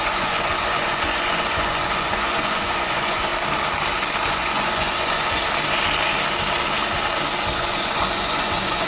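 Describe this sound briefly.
Chicken liver, onions and mixed vegetables sizzling steadily in a hot nonstick wok.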